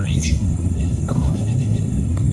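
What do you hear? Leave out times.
Baby macaque calling: a series of short arching coo calls with a couple of shrill rising squeals, over a steady low rumble.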